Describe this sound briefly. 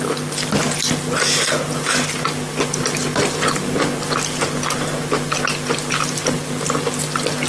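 Close-miked mukbang eating: steady chewing with small wet clicks and crunchy bites of a spicy rice-noodle papaya salad with raw shrimp and fresh vegetables.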